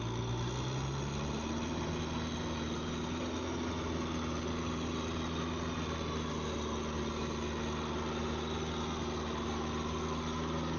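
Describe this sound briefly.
Kubota tractor's diesel engine running under load as it pulls a rotary tiller through wet paddy mud.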